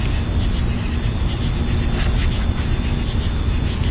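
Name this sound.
ambience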